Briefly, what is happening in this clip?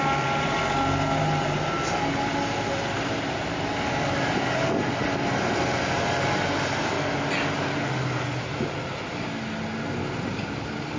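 Diesel engine of a CAT 320D hydraulic excavator running under load as it digs and swings its bucket, its pitch shifting as the hydraulics work, with dump-truck diesel engines running alongside.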